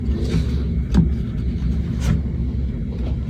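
Trading cards being handled and set down on a wooden desk, giving a couple of faint soft clicks over a low steady room hum.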